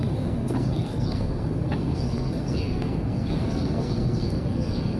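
Small birds chirping, short high notes repeated again and again, over a steady low hum of outdoor background noise, with a few light clicks.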